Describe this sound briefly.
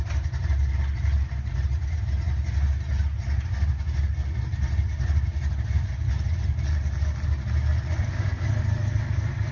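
Modified classic Ford Mustang engine idling loudly.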